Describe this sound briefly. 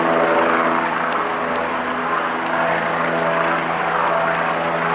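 Helicopter circling overhead.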